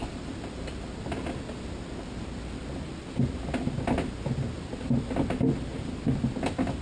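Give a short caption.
Hands working pizza dough around the edge of a metal baking tray.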